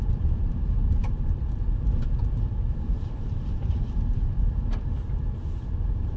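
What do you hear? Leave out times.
A vehicle driving on a dirt road, heard from inside the cab: a steady low rumble of engine and tyres on gravel, with scattered small clicks and ticks.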